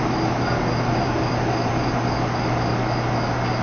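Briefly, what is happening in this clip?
Crickets chirping in a steady, even pulse over a constant low hum.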